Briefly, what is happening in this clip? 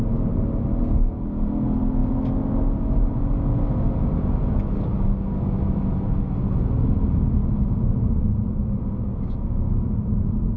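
BMW E46 330Ci's 3.0-litre straight-six heard from inside the cabin at track speed, over steady road and wind noise.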